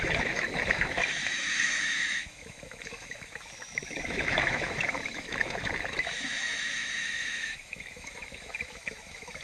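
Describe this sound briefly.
Scuba regulator breathing underwater: a short hiss of each inhalation through the regulator.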